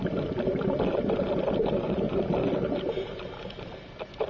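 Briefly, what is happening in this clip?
Scuba diver breathing through a regulator underwater.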